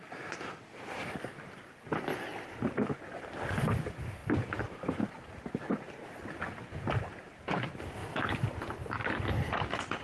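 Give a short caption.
Lake water lapping against a rocky limestone shore.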